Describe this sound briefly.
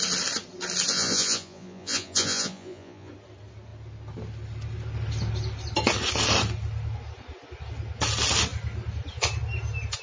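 Stick (arc) welding: the electrode arc crackling and sizzling in many short, irregular bursts as small steel pieces are tack-welded.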